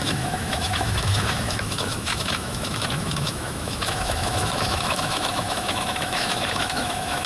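A small steel crosshead in a vice having its 2BA piston-rod hole worked by a tool in a drill chuck: light metallic clicks, with a faint steady hum from about halfway. Several sharp metal clinks come near the end.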